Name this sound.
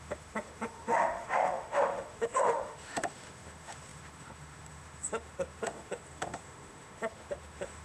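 chicken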